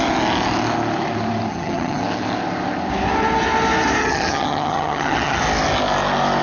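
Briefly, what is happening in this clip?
Vintage racing car engines at high revs as cars pass one after another, among them a Corvette Sting Ray's V8. Their engine notes rise and fall continuously.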